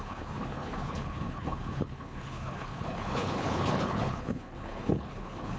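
Fishing boat's engine running steadily, with wind buffeting the microphone and a faint constant whine above it; two sharp knocks, about two seconds in and again near the five-second mark.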